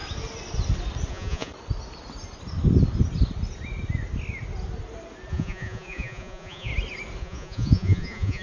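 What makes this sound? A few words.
birds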